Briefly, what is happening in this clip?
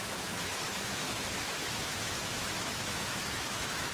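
Heavy hail coming down hard in a dense, steady hiss.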